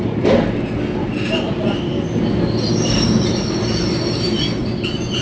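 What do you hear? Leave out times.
Toyohashi Railway 3500-series tram running slowly into its terminus, heard from inside the car.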